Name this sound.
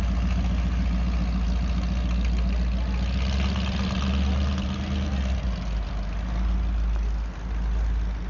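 car engine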